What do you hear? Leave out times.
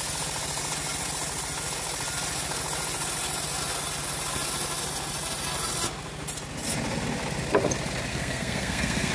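Homemade sawmill bandsaw running steadily while its blade rips lengthwise through a slab of acacia wood, a loud continuous machine drone mixed with the rasp of the cut. The sound shifts briefly a few times as the board is fed through.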